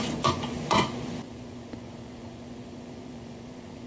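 Three light metallic clicks in the first second as multimeter probe tips touch the speaker cabinet's terminals, then a faint steady hum.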